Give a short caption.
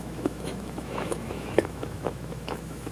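Biting and chewing of a sugar-dusted doughnut filled with cream and red bean paste, picked up by a microphone close to the mouth: soft chewing with many small, sharp mouth clicks and smacks throughout.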